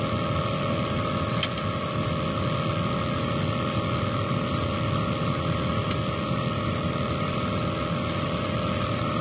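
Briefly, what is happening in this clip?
A steady mechanical hum like a motor running.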